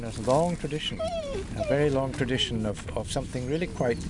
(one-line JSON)
{"title": "Paxton, Scottish Borders, UK - River Sounds - Blessing of the Nets, Paxton", "date": "2013-05-01 18:10:00", "description": "Field recording of the traditional Blessing of the Nets ceremony that took place on the banks of the Tweed at Paxton on May 1st 2013.\nThe Paxton netting station is one of the very few fisheries still operating this traditional net and cobble method of salmon and trout fishing.\nThe first catch that evening was of two large and one smaller sea trout. The first fish is always for the Minister and this was gutted and cleaned on the river side by George Purvis.\nThanks to the Minister Bill Landale, for permitting this recording and to Martha Andrews, Paxton House, for inviting us along.", "latitude": "55.76", "longitude": "-2.10", "timezone": "Europe/London"}